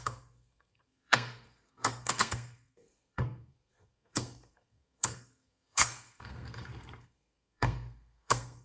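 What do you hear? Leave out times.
Small cube neodymium magnets snapping together as strips of them are set into place, each one a sharp metallic click with a short thud.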